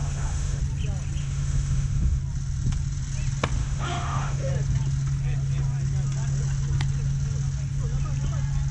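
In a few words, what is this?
motor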